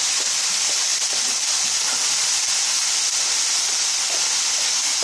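Chicken pieces in red curry paste sizzling steadily in a hot wok.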